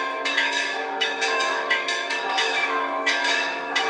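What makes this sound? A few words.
church bell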